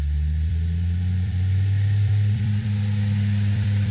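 Off-road 4x4's engine rising in revs in the first second, then holding steady at those revs.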